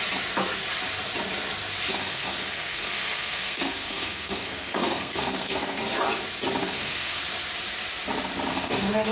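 Food sizzling as it fries in a pan while a spatula stirs it, with runs of sharp scraping clicks of the spatula against the pan from about three and a half seconds in and again near the end.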